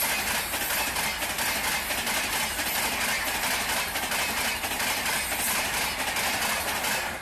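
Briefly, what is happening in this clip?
A Rajdhani Express's electric locomotive sounding one long, steady horn as it approaches, growing louder.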